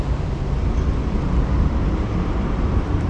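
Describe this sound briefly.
Steady low rumble of road traffic.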